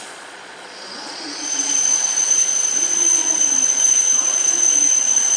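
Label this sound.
train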